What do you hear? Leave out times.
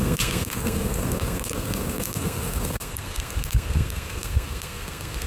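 Campfire crackling, with irregular sharp pops from the burning wood, over a low rumble of wind.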